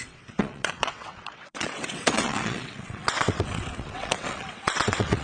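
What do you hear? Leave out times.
Gunfire: many sharp shots at irregular intervals, with people's voices underneath.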